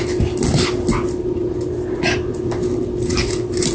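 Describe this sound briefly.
Two small dogs play-fighting on a laminate floor: their claws click and scuffle in quick irregular bursts, with the dogs' breathing and panting.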